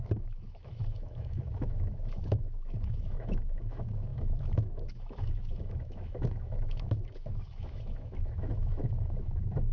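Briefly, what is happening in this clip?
A kayak under way: water splashing and lapping at the hull, over a low, uneven rumble of wind on the microphone.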